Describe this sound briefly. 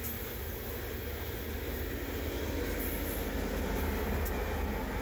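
Loaded coal train's gondola cars rolling past.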